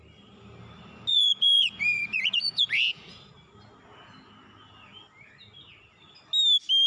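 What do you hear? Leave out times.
Oriental magpie-robin (kacer) singing.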